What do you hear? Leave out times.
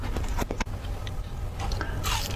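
Ice cream bars being bitten and chewed close to the microphone: many short, crisp crunching bites and chewing, over a steady low hum.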